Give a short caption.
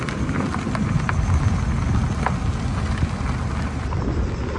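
Car driving on a road, heard from inside the cabin: a low engine and tyre rumble with a hum.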